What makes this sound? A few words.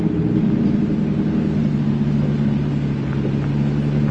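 car engine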